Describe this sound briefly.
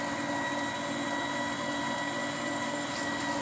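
Electric vertical slow juicer running with a steady motor hum and whine as it presses apple and vegetables.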